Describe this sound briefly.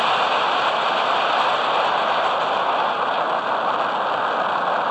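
Rocket engine noise at lift-off: a loud, steady rushing.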